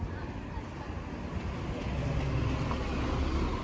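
A car driving past on a wet street, its engine rumble and tyre hiss swelling to a peak in the second half and easing off near the end.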